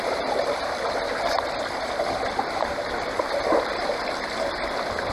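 Water running steadily down a metal sluice box, splashing and gurgling over a sawtooth mat and riffles as black sand is fed in, with a few faint ticks.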